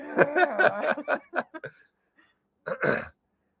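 People laughing for about two seconds, then after a short pause a single brief cough-like burst about three seconds in.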